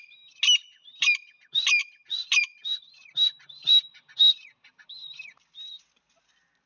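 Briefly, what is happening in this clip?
Female grey francolins (teetar) calling: soft, scattered chirping calls.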